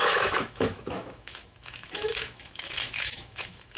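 Foil blind-bag wrapper crinkling in a child's hands as it is torn open, in short irregular rustles.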